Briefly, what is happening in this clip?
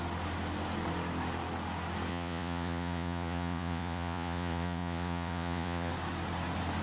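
Light aircraft's piston engine running steadily with the propeller turning, during the first engine runs of a newly built plane.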